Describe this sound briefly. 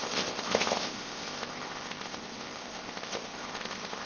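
Short bursts of scratchy drawing strokes on paper as the centre of a drawing is hatched and shaded.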